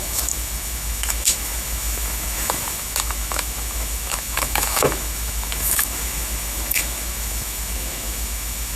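A handful of sharp clicks and taps from a marker and things being handled on a desk. The three loudest come about a second and a half, five and seven seconds in, with fainter ones between, over a faint steady low hum.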